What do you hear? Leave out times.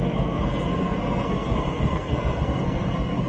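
A pair of MÁV class 418 (M41) diesel-hydraulic locomotives running under power as they pull away, a steady low drone.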